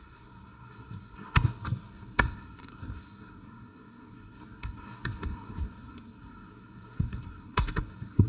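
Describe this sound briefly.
Hand tools clicking and knocking against metal in short irregular bursts as the bolts on a BMW VANOS unit are tightened down, over a steady faint hum.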